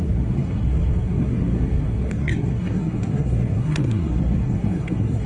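Steady low rumble of an airliner cabin in flight, with a few light crinkles of aluminium foil as the lid of a meal tray's hot dish is peeled back.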